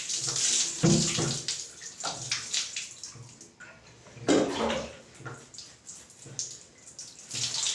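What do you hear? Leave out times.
Water poured from a plastic bowl over long hair and splashing into a basin, in repeated pours with short breaks, as shampoo is rinsed out of the hair.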